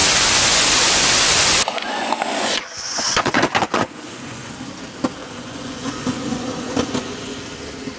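Loud, even TV-static hiss that cuts off abruptly about one and a half seconds in. It is followed by a quick run of sharp skateboard clacks and then the faint, steady roll of skateboard wheels on concrete.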